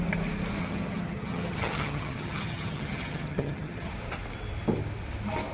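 A steady low hum with a few light clicks and taps, from a bowl and batter-coated potato slices being handled over a metal tava.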